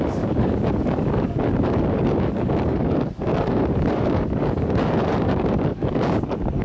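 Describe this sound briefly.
Strong wind buffeting the microphone.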